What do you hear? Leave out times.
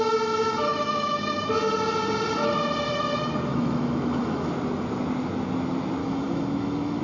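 German two-tone fire engine sirens (Martinshorn) of a passing fire brigade convoy, switching back and forth between two notes about a fourth apart, over the diesel engines of the trucks and road traffic.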